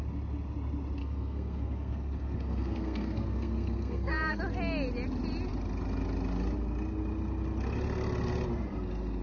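Tracked military light tank driving slowly past, its engine running with a steady low hum and some shifts in pitch.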